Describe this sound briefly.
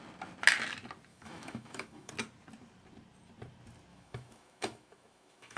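Hands working at the metal case of an AVO 8 multimeter to take it apart: scattered small clicks, taps and knocks.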